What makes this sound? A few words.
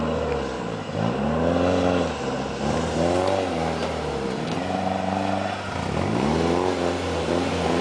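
car engine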